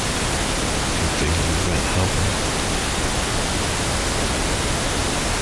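Steady, even hiss of background noise, with a faint voice murmuring briefly about one to two seconds in.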